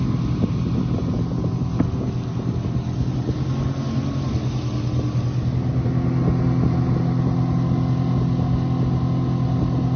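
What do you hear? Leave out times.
Knocks and clatter aboard a small aluminium jon boat.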